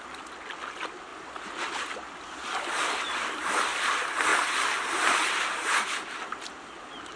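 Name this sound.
water splashing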